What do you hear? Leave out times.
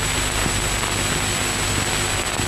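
Steady background hiss and low hum of an old film soundtrack, with a faint steady high whine and a few faint clicks.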